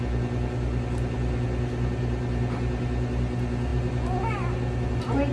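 Newborn baby crying out in short wavering wails, starting about four seconds in and growing louder near the end, over a steady low hum.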